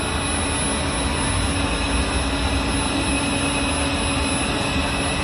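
Hobot window-cleaning robot's suction fan running steadily, a continuous whooshing whir with a faint steady whine, holding the robot against a glass pane while it cleans.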